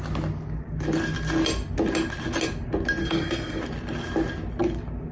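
Metal spoon stirring cereal and milk in a glass bowl, clinking against the glass about a dozen times at an uneven pace from about half a second in, each clink ringing briefly.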